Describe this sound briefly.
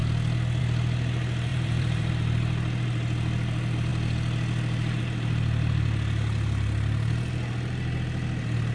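John Deere tractor's diesel engine running steadily as the tractor tills a field.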